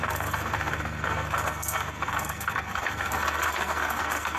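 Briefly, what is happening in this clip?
Pine needles and grit rattling and pattering out of a vacuum cleaner's turbo brush-roll nozzle as it is shaken and tapped over cardboard.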